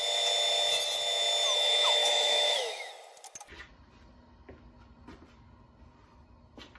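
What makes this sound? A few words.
table saw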